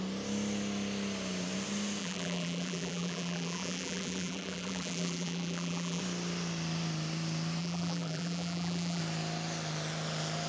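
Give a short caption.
International 1466 Hot Farm pulling tractor's turbocharged diesel held at full throttle through a pull, with a high whistle that rises as it launches and holds over the steady engine note.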